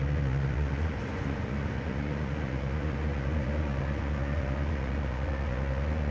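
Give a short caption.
Stagecoach Gold bus heard from inside the passenger saloon while under way: a steady low engine drone with road and tyre noise.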